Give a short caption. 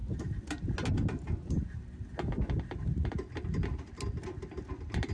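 Hot oil crackling and popping irregularly around whole small fish frying in a shallow tray, with wooden chopsticks clicking against the fish and pan as they are turned. A low wind rumble on the microphone runs underneath.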